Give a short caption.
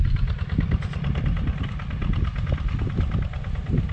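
Two-wheel walking tractor's engine running steadily with a fast, even chug as it works the field.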